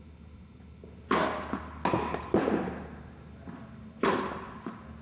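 Tennis ball being struck by rackets and bouncing on the court during a rally: five sharp pops, the first three close together, then two more about a second apart. Each one echoes and fades slowly in a large indoor tennis hall.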